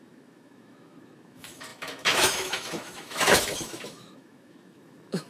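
A small decorated tabletop Christmas tree knocked off a side table by a cat, crashing and clattering with its ornaments: two loud crashes about a second apart, then a single sharp click near the end.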